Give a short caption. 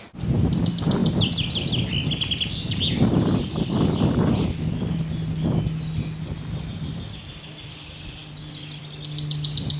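Outdoor birdsong: small birds repeat quick high chirping trills.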